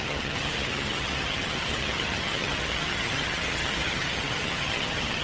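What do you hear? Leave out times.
Steady outdoor rushing noise, with uneven wind rumble on the microphone.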